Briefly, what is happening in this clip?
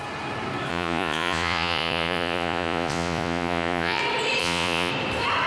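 Volleyball rally in a sports hall: players and spectators calling and shouting, with the thud of the ball being struck a few times.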